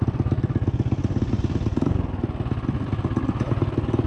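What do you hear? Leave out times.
Trailmaster MB200 mini bike's modified Predator 212cc Hemi single-cylinder four-stroke engine running steadily at riding speed, with small rises and dips in throttle, as the bike rolls over a rough dirt trail.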